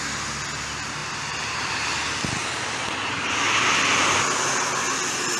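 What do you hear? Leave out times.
Roadside traffic on a highway: articulated city buses and cars passing.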